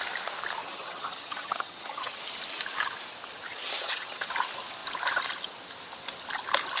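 Irregular splashing and sloshing of shallow muddy water stirred by hands and rubber boots, mixed with rustling of dry grass and debris, with one sharp snap a little before the end.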